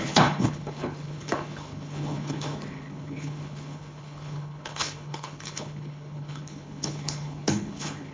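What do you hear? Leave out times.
Scattered light clicks and rustles of paper craft on a tabletop.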